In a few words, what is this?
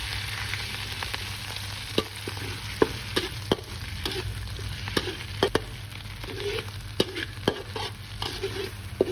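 frying food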